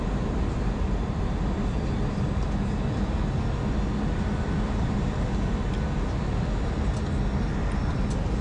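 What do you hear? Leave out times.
Steady low rumble and hum of an airliner's engines and rushing air, heard from inside the passenger cabin in flight.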